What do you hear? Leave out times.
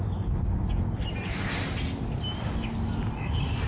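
Open-air ambience on a fishing boat.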